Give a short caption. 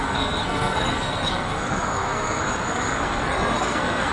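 Steady city street traffic noise, an even rumble and hiss with no single vehicle standing out, and a few faint, short high chirps above it.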